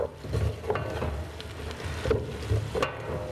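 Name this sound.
stirring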